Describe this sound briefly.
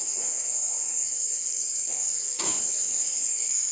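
Crickets chirring steadily in a high, even pitch, faint under the room.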